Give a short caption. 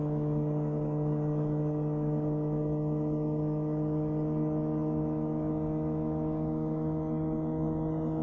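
2004 Honda CBR1000RR Fireblade's inline-four engine heard through a Jardine titanium exhaust, pulling steadily in one gear at highway speed with its revs climbing slowly and evenly.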